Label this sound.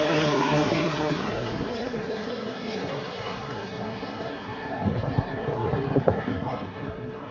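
car engine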